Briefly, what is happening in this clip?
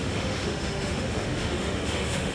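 Freight train wagons rolling past with a steady, loud running noise.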